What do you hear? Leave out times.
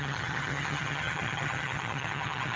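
Single-cylinder diesel engine of a công nông farm truck running steadily with a fast, even chugging.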